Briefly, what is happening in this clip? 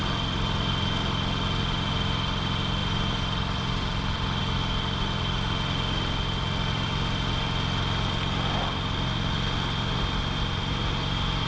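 2008 Harley-Davidson Sportster 883L's air-cooled V-twin running steadily at cruising speed in fifth gear, with wind and road noise over it. The engine note stays even throughout.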